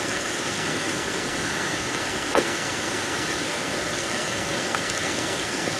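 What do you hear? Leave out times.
Steady outdoor background hiss.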